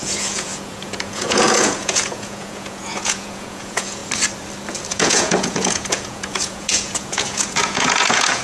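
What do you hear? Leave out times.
A heavy wooden work table with a 2x4 frame and OSB top being tipped over and set upright on concrete.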